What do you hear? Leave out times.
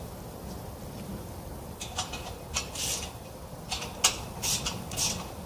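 Short clicking and scraping strokes of hand work on a corner-brace fitting at a steel greenhouse ground post.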